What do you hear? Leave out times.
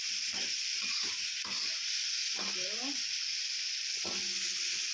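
Tofu cubes with capsicum and tomato sizzling in oil in a metal kadai, stirred with a steel spatula that scrapes against the pan. The sizzle runs steadily while the scraping comes in uneven strokes.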